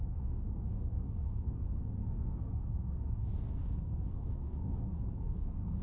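Steady low rumble of road and engine noise inside a moving car's cabin, with a few faint brief hisses from about three and a half seconds in.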